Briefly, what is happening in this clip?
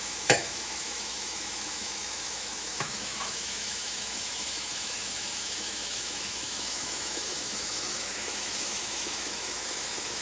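Kitchen faucet running a steady stream of water into a stainless steel sink and onto a plastic cutting board.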